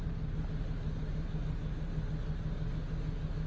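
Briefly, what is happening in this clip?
Chevy pickup V8 engine running steadily, with the scan tool cutting out the fuel injector on cylinder 7, one of two misfiring cylinders. Cutting the injector makes no difference to how it runs, which the mechanic reads as a cylinder that isn't firing at all, possibly for lack of spark.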